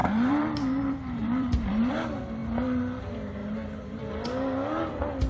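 Off-road race car's engine revving up and down over and over as it climbs a rocky hill, with sharp clicks scattered through.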